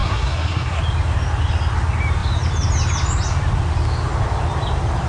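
Outdoor riverside ambience: a steady low rumble with small birds chirping over it, including a quick run of about five high down-slurred notes about three seconds in.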